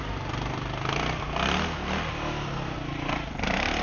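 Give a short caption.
Motorcycle engine running and being revved in short blips.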